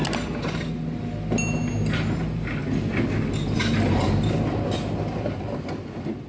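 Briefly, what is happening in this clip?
Hands rummaging through a mesh keep net full of small fish, with rustling and clicking of the net and fish, over a steady low hum.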